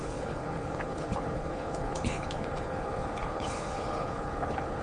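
A few faint, scattered computer mouse clicks over a steady low electrical hum.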